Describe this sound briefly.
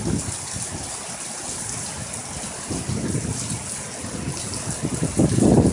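Steady rain hissing, with low rumbles of thunder rolling in several times.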